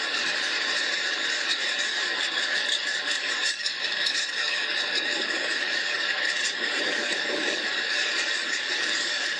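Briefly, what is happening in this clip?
Freight train of covered trash cars rolling past: steady noise of steel wheels on the rails, with a squeal and many small rapid clicks.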